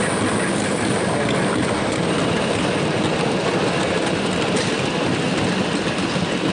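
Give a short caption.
0 gauge model goods train running along the track, its wagon wheels clicking over the rail joints in a quick, steady clatter.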